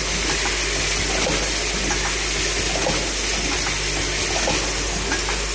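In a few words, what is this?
assembly machine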